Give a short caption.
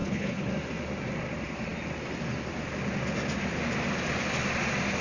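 Steady engine and road noise heard inside a moving car's cabin.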